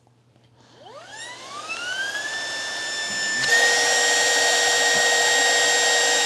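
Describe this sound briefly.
Lupe Pure Cordless stick vacuum's motor spinning up after a couple of clicks, its whine rising in pitch and settling to a steady high tone.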